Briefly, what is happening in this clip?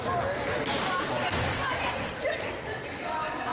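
A basketball bouncing on a hardwood gym floor at irregular intervals, amid shouting and chatter from players and spectators, echoing in a large hall.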